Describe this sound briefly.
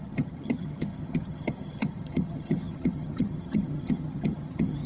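Engine oil glugging as it pours from a large plastic pail into a funnel.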